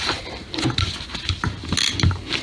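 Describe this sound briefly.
Ratcheting clicks and metal clinks from a ratchet and T30 bit socket working the chainring bolts loose on a Shimano crankset. The clicks come scattered.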